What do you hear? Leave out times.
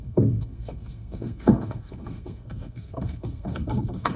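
Light, irregular clicks and taps of a screwdriver in the slot of a brass screw and its cup washer, the screw turning in stripped wood threads that no longer let it tighten.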